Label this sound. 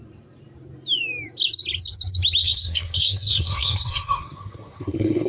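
canary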